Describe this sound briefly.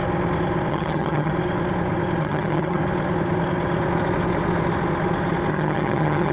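Semi truck's Detroit Diesel 12.7 engine idling steadily.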